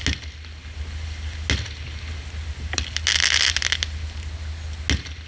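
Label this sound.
fireworks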